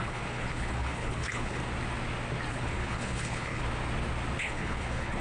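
Fingers squishing and gathering steamed rice on a plate for eating by hand: faint soft squelches with a few small clicks, the sharpest about four and a half seconds in, over a steady low hum.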